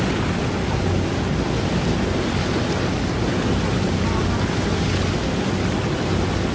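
Motor yacht cruising past at low speed: a low, steady engine hum under the wash of its wake and wind on the microphone.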